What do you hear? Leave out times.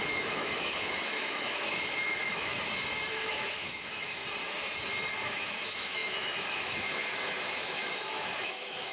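ICE high-speed train running past on curved track, its wheels squealing against the rails over the running noise.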